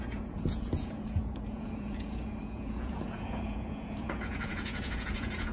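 A coin scratching the coating off a paper crossword scratch-off lottery ticket: a steady rasp with a couple of sharper ticks about half a second in.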